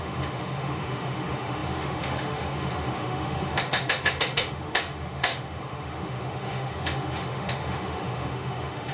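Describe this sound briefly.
A cat sniffing close to the microphone in short quick snuffs.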